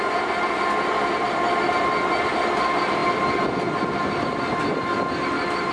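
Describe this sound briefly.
EWS Class 66 diesel-electric locomotive, its EMD two-stroke V12 running, moving off light engine and drawing away, with a steady high whine over the engine sound that slowly fades as it recedes.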